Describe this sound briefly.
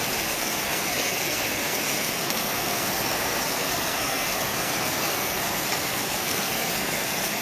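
Heavy rain pouring steadily onto a concrete yard and tiled roofs, a dense even hiss.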